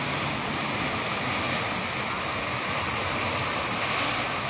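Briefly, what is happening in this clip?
Steady rush of sea waves and surf, with wind buffeting the microphone.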